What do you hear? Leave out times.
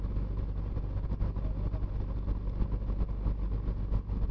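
Single-engine piston airplane engine idling with its propeller turning slowly, heard from inside the cockpit as a steady, loud low drone.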